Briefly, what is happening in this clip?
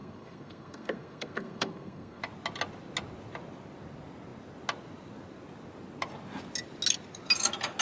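Hand work on metal fuel fittings: scattered metallic clicks and clinks of a spanner against fittings.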